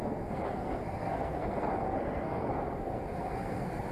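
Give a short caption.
Steady wind rumble on the microphone of a camera riding on a moving underbone moped, with the small motorcycle's engine running underneath.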